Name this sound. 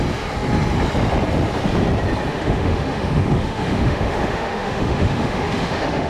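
freight train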